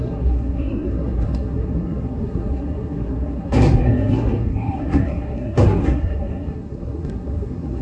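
Inside a stopped E531-series commuter train, steady low rumble, then the doors slide open about three and a half seconds in with a sharp thud and a chime. A second thud comes about two seconds later.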